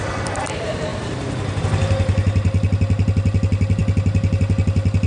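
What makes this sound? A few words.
motorcycle engine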